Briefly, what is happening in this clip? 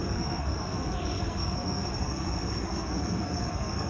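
Roadside night ambience: a steady low traffic rumble.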